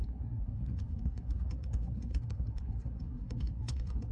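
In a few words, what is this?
keyboard typing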